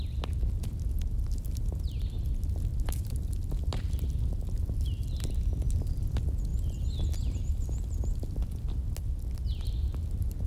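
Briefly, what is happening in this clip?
Campfire crackling, with a few sharp pops that stand out.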